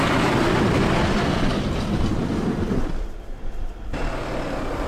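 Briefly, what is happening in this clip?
Farm loader tractor's diesel engine running as the tractor drives about clearing snow with its bucket.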